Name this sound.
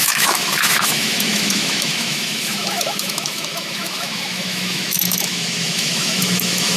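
ratchet wrench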